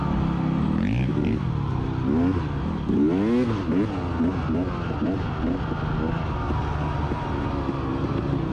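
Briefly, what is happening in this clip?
KTM enduro dirt bike engine running under load on a trail ride, its pitch climbing and dropping again and again as the throttle is worked.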